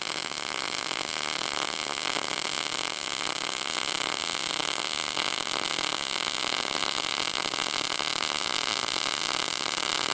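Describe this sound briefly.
Short-circuit MIG welding arc running a bead on clean steel with 0.030 ER70S6 wire, 75% argon/25% CO2, at 17.5 volts and 200 inches a minute wire feed. It makes a steady crackling, buzzing sound like frying bacon, the sign of a stable short-circuit transfer.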